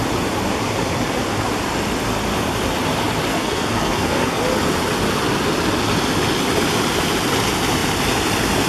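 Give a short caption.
Small waterfall falling into a shallow rock pool: a steady, even rush of splashing water.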